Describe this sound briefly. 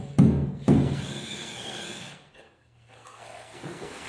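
Building work on a renovation.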